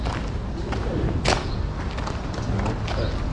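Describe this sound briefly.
Outdoor street background.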